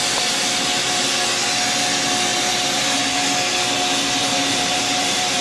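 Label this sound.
CNC spindle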